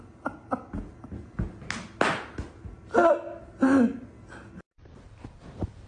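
Crinkly plastic treat bag rustling and crackling as a cat carries it in its mouth and pushes it against its food bowls. Two short voice-like sounds come a little after the middle. The sound cuts off abruptly near the end, leaving only faint low background sound.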